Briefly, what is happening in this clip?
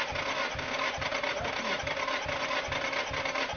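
Nissan SR20DET four-cylinder engine turned over on the starter motor with fuel and ignition cut for a compression test, cranking at an even beat.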